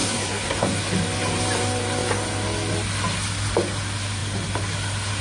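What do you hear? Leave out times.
Chicken pieces and sliced onion sizzling as they are sautéed in a metal pot and stirred with a wooden spoon. The spoon knocks against the pot now and then.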